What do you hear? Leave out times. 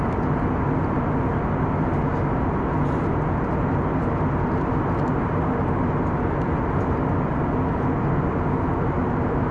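Airbus A321neo cabin noise at a window seat beside the wing and engine during descent: a steady engine drone and rush of air with a constant hum.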